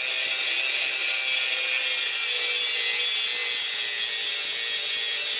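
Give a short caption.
Angle grinder with a thin cutting disc cutting through the steel bar of a forged axe head.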